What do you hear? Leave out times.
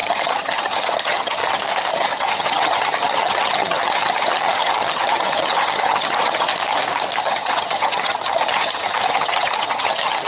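Hooves of a column of cavalry horses walking on brick paving: a dense, continuous clatter of many overlapping clip-clops.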